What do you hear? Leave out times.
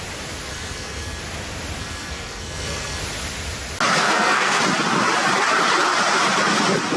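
Heavy ground-swell surf.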